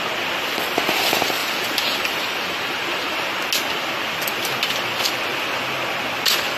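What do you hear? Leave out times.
A few sharp, brief cracks or snaps over a steady outdoor hiss.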